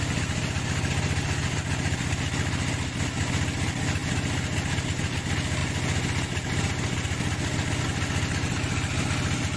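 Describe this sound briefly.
Band sawmill running steadily, its blade cutting lengthwise through a large log: a continuous loud mechanical drone with the hiss of the blade in the wood.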